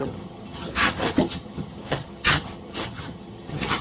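Wooden beehive frame and wax foundation sheet being handled on a workbench: a knock at the start, then irregular rubs and scrapes of wood, over a steady low hum.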